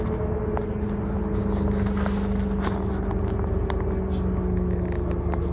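Inside the upper deck of a moving London double-decker bus: a steady low engine drone with a humming tone that slowly drops in pitch, and frequent small rattles and clicks from the cabin.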